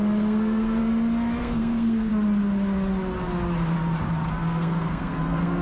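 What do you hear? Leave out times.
Tuner race car's engine at racing speed, heard from inside the cockpit.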